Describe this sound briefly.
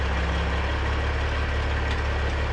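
Caterpillar C15 diesel engine of a 2006 Peterbilt 379 semi running steadily at low revs, a deep, even drone.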